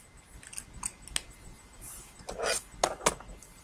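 A few clicks and clatters of small plastic items being handled, most of them in the second half: a liquid lipstick tube being picked up from among others.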